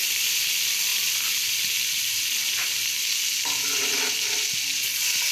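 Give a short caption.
Butter sizzling as it melts in a hot nonstick pan: a steady high hiss.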